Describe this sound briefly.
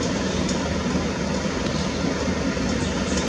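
Steady outdoor ambience of murmuring voices and distant traffic hum.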